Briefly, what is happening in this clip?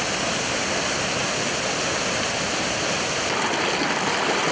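Small snowmelt-fed mountain waterfalls pouring and splashing down a grassy slope in a steady rush of water.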